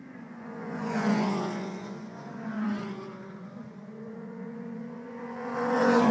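British Touring Car Championship race cars running at high revs as they pass one after another. Their engine pitch drops as each goes by, and the loudest pass comes near the end.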